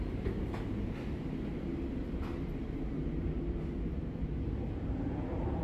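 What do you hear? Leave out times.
Inside a subway car: a steady rumble and hum.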